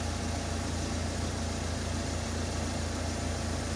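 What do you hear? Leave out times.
A road vehicle's engine idling steadily with a low, even hum.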